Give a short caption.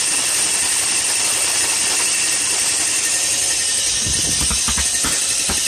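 Homemade propane-fuelled pulse jet engine running loudly: a harsh, rapid buzzing pulse over a strong hiss.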